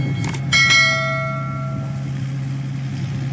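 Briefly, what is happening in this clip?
Outdoor recording played back from the preview clip: a steady low engine hum, from the ride-on mower working the pitch, starting suddenly.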